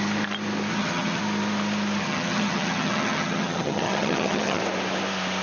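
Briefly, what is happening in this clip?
Lamborghini Aventador LP700-4's 6.5-litre V12 running steadily at low revs while rolling slowly.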